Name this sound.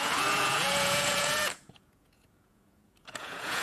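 drill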